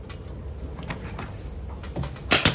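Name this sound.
staple gun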